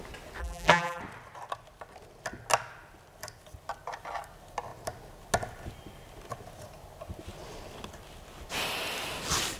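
Parts of a Creality CR-6 SE 3D printer being handled and fitted together: scattered knocks and clicks as the metal gantry frame is set onto the base, the loudest about a second and two and a half seconds in. A rustling scrape around eight and a half seconds in and a heavy thump near the end.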